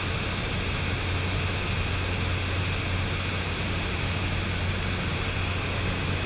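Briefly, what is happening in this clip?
de Havilland DHC-3 Turbine Otter's turboprop engine and propeller droning steadily in cruise, heard inside the cabin, with a thin steady high whine above the drone.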